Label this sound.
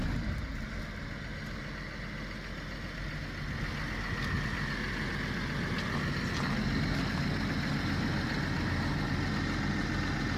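diesel engine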